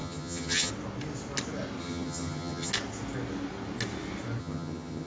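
Metal parts of a mortise lock's internal mechanism clicking as they are fitted into the steel lock case by hand: three sharp clicks a second or two apart, with a fainter one between the first two.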